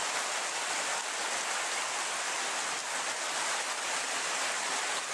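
Heavy rain pouring down, mixed with running floodwater: a steady, dense hiss that does not let up.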